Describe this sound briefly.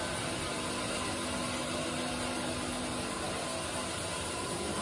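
Sawmill band saw running without cutting while its log carriage carries a teak log up to the blade: a steady mechanical noise with a low hum that comes and goes.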